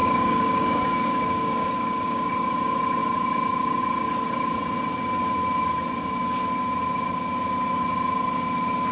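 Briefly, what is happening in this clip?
Wood lathe motor running at a steady speed with an even high whine, while a cloth polishes the solid brass workpiece spinning on it.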